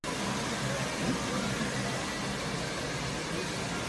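Steady hiss of background noise, with a faint murmur of distant voices underneath.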